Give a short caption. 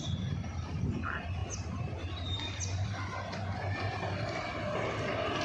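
Distant EMD WDP4D diesel locomotive approaching.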